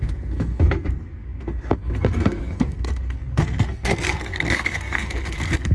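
Scattered knocks, taps and rubbing from a phone being handled and swung about while it records.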